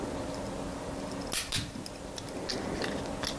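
Small plastic clicks from a little screwdriver prying the inner cover out of a plastic bottle's pour cap. There are two sharp clicks close together a little before the middle, then a few faint ticks.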